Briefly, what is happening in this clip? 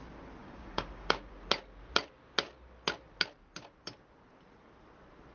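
Small steel-headed hammer tapping on a piece of steel held in a bench vise.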